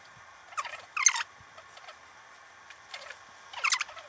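Short bursts of soft squishing and crackling from hands handling a homemade kimchi dumpling: filling pressed onto the wrapper and the dough folded and pinched shut. The loudest burst comes about a second in, another near the end.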